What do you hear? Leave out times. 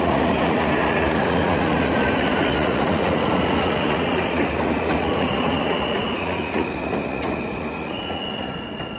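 New York City subway train running on elevated track and slowing into a station: loud wheel-on-rail noise with a whine falling in pitch, fading steadily.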